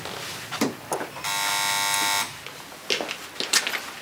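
An electric doorbell buzzer sounds once, a steady harsh buzz lasting about a second, about halfway through.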